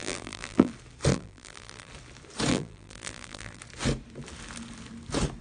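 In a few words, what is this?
slime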